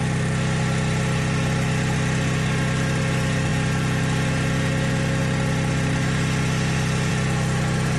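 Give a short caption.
Case 1816C skid steer's engine running steadily with an even, unchanging hum, heard close up from inside the drive chain compartment.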